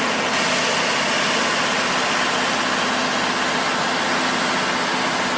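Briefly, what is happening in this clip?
1996 Toro Progrind 5000 tub grinder running, its Cummins diesel engine going steadily with a steady whine over the hum.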